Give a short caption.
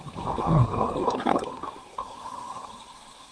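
Scuba diver breathing through a regulator underwater.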